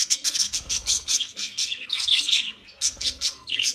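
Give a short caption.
A flock of budgerigars chattering and chirping in a dense, continuous warble of many overlapping calls.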